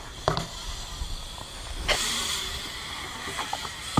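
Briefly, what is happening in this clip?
BMX bikes riding on a concrete skatepark: tyres rolling over the concrete with wind rumbling on the camera microphone, broken by several sharp knocks and clacks of the bikes landing and hitting the concrete.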